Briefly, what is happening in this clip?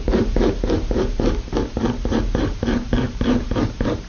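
A hobby knife blade scratching cross-hatch score lines into the root edge of a fiberglass rocket fin, in a rapid, continuous run of short strokes. This scuffs the bonding surface so epoxy will grip.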